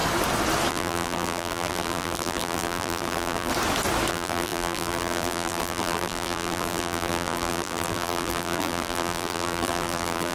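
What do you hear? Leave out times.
Steady rain, a constant hiss with scattered sharp drop ticks.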